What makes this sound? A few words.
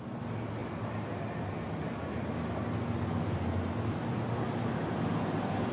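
car engine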